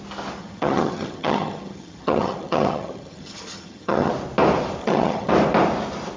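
Chalk writing on a blackboard: about ten sharp taps and short scrapes at an uneven pace as a number and a word are chalked, the strokes coming quicker in the second half.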